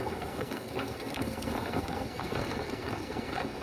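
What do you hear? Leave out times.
Steady rattling and rushing road noise of a bicycle on the move, full of quick clicks and knocks.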